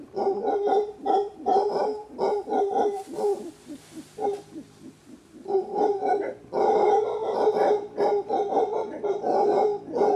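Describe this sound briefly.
Mantled howler monkey roaring.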